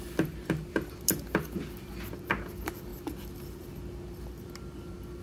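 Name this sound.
puzzle pieces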